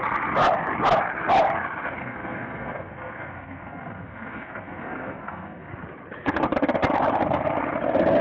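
A dog barking several times in quick succession in the first couple of seconds. About six and a half seconds in, a loud, rough rattling rumble starts suddenly and keeps going: skateboard wheels rolling over rough asphalt.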